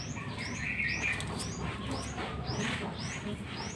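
A small bird chirping over and over, short high chirps at an even pace of about two a second, with a brief soft rustle about half a second in.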